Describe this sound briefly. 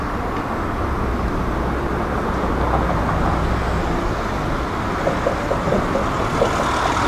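Tram running along its track: a steady rumble of wheels and running gear.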